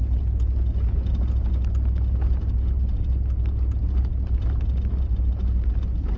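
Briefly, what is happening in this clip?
Off-road vehicle driving over a rough dirt track, heard from inside the cab: a steady low rumble of engine and tyres, with scattered small knocks and rattles from the bumps.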